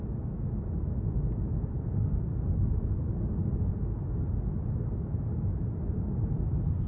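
Steady low rumble of road and tyre noise with the engine running, heard inside the cabin of a 2023 Hyundai Venue driving along a paved road.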